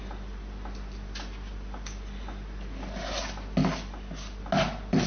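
Ice-cream scoop scraping and knocking against a mixing bowl while scooping cupcake batter. Light clicks at first, then a louder knock just before three and a half seconds in and two more near the end.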